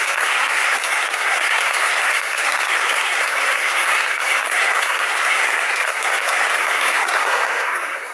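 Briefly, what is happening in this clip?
Audience applauding.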